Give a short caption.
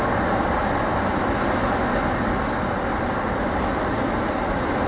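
Rough storm surf breaking and washing in continuously on the beach, a steady loud rush of waves with a constant low rumble of wind on the microphone.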